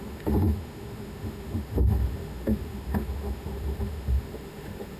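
Several thumps and knocks on a kayak hull as a netted spotted seatrout is handled against the boat's side, the loudest about two seconds in.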